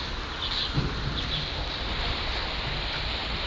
橋仔村, Beigan Township - Greet
Small village, Greet